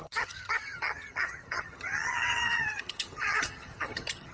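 A series of short, high-pitched, meow-like cries. A longer cry rises and falls about one and a half seconds in, and another follows a second later.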